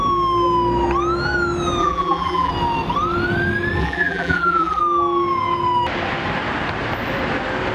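Emergency vehicle siren wailing, each cycle rising quickly and then falling slowly over about two seconds, over a steady low hum. About five and a half seconds in it cuts off suddenly, leaving a steady rush of road traffic noise.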